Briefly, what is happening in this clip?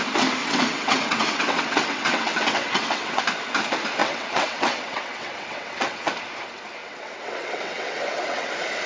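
Passenger trains running on jointed track: a quieter approach.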